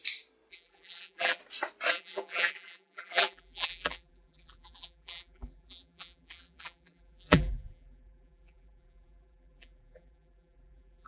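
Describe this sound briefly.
Scissors snipping through prepreg carbon fiber fabric in a run of quick crunchy cuts.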